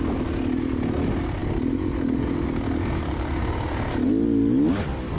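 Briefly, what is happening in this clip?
Off-road trail motorbike engine running as it rides over a rough, muddy track, its revs shifting up and down.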